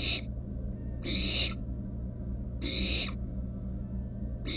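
Barn owl nestlings giving their hissing begging calls, the so-called 'snoring'. There are four breathy hisses, each about half a second long, that swell and cut off sharply, spaced about a second and a half apart, over a low steady hum.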